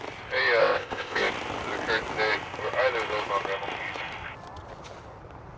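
A person's voice calling out in several short loud bursts over a steady hiss, which stops about four and a half seconds in.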